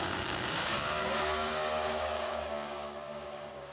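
Two Super Gas dragsters launching off the starting line at full throttle, the engine pitch climbing for a couple of seconds as they accelerate down the strip, then the sound fading as they pull away.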